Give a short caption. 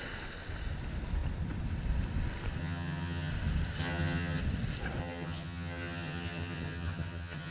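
Small surf waves washing up the beach, with wind buffeting the microphone in a steady low rumble.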